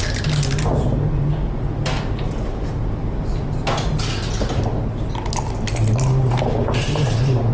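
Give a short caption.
Backgammon play: dice clattering as they are rolled onto the board and hard checkers clicking as they are picked up and set down. Scattered sharp clicks, with a few longer rattles of the dice, over a steady low hum.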